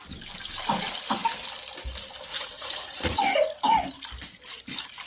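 Liquid trickling as it is poured from a small metal pot into a plastic strainer of ground wild pistachio mash. Two loud, short coughs come a little past the middle.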